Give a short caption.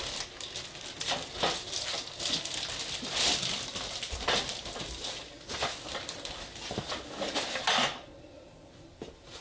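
Plastic packaging bag crinkling and rustling as it is pulled off a boxed telescope pier, with foam padding being handled and several sharp knocks.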